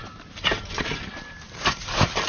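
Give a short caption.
Shovel and steel digging bar chopping and scraping into dry, clumpy soil: many irregular sharp strikes, with dirt clods breaking and crumbling.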